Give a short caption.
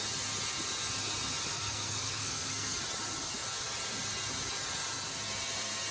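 Crankshaft grinding machine running steadily, a constant mechanical hum and hiss.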